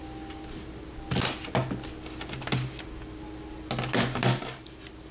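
Sharp plastic clicks and knocks as an Acer Aspire Switch 10 tablet is lifted off its keyboard dock and handled: about five clicks, two pairs close together, the last pair a little after the middle.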